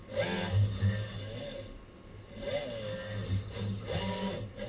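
Epson robot arms, including a Flexion N2 six-axis arm, whirring as their servo motors speed up and slow down in uneven surges, with a brief lull about two seconds in. Exhibition-hall background noise lies underneath.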